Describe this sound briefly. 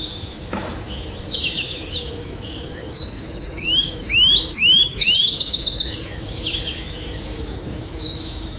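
Small songbirds singing and calling.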